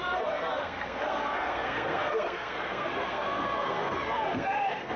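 Spectators at a football game chattering and shouting, many voices overlapping into a steady crowd din with no single clear voice.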